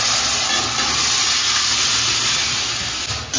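Boiled chana dal hitting hot spiced oil in a metal kadai, sizzling loudly with a hiss that slowly dies down. A metal spatula clinks against the pan about a second in and scrapes it again near the end as the dal is stirred.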